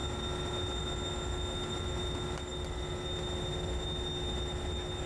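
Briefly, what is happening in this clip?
Loud, steady industrial machinery drone: a deep rumble with several steady whining tones over it, unchanging throughout.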